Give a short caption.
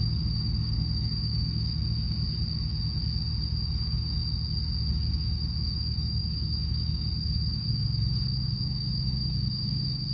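Insects droning on one steady high note over a low background hum.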